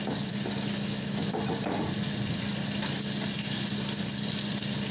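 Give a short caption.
Panko-breaded haddock fillet frying in hot oil, a steady sizzle, with a low steady hum underneath.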